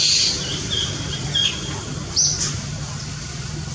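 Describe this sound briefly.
Many short, high-pitched animal chirps and squeaks at irregular intervals.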